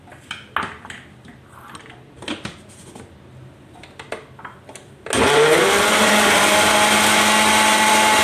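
Light clicks and knocks as the plastic blender jar and lid are handled. About five seconds in, an electric countertop blender spins up with a brief rising whine and runs steadily at full speed, blending a mango milkshake mixture of milk, mango, wafers and sugar.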